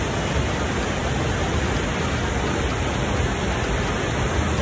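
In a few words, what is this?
river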